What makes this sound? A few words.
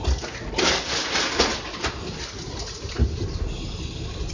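paper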